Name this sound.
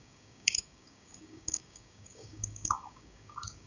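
clicks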